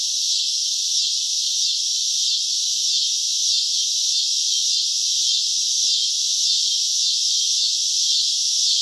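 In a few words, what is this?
cicada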